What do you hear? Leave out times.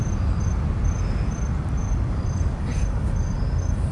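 Crickets chirping in a steady, even pulse over the low rumble of a CSX freight train's cars rolling past.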